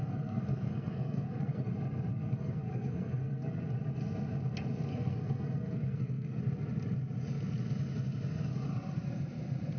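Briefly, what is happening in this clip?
Steady low hum and rush of a Pit Boss pellet grill running with its lid open, with a few light clicks.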